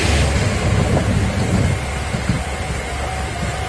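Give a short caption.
KiHa 47 diesel railcar passing: wheels and underfloor diesel engine running past.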